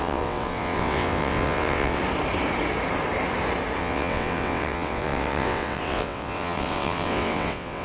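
Steady roar of a glassblowing studio's gas-fired furnace and glory hole burners, running continuously.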